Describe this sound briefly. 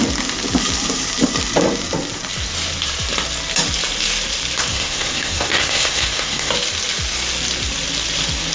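Pork pieces sizzling steadily as they fry in a little oil in a nonstick pan, with sharp clicks and scrapes from a metal fork and the glass lid against the pan as the pieces are turned.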